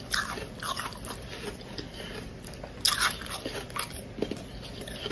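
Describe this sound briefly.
Biting and crunching powdery blended ice.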